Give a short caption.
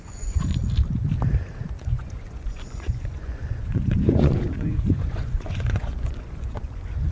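Wind buffeting the microphone.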